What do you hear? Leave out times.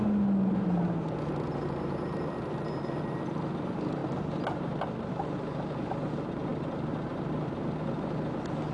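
Scania CN94UA OmniCity articulated city bus heard from inside, running at speed with engine hum and road noise.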